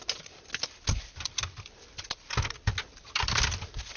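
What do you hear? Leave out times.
Hands handling a laptop chiclet keyboard and its thin metal backing plate on a tabletop: scattered clicks, light knocks and short scrapes.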